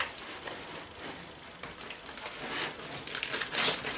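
Hands rummaging in a cardboard parcel, rustling and crinkling the packing, louder in the last second as a plastic-wrapped item is pulled out.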